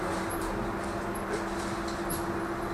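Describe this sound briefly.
Trolleybus running, heard from inside the cabin: a steady whine from the electric traction drive over tyre and road noise.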